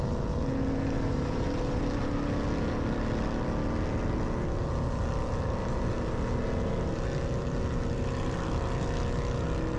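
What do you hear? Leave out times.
Car engine drone and road noise from a car driving at a steady pace. The level stays constant, with faint engine tones drifting slightly.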